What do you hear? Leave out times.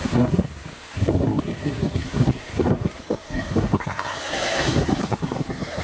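Gusting wind buffeting the microphone over small waves washing onto a sand beach, the level rising and falling unevenly.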